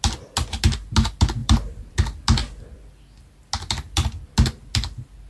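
Typing on a computer keyboard: irregular clicking keystrokes as a search is typed, with a short pause about two and a half seconds in.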